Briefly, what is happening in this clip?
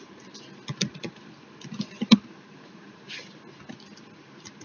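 Typing on a computer keyboard: irregular keystroke clicks.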